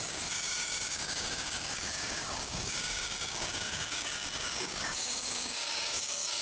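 Angle grinder with a thin cut-off disc cutting into square steel tubing: a steady high hiss with a faint whine over it, a little louder about four and a half seconds in.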